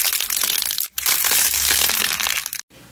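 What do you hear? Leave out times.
Glossy slime being squeezed and kneaded by hand, giving a dense, irregular run of wet pops and clicks as trapped air bursts.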